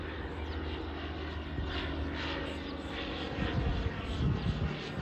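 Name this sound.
propeller aircraft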